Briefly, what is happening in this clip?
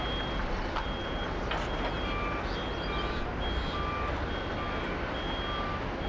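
Jet engines of a taxiing Boeing 787 airliner running with a steady rumble and hiss.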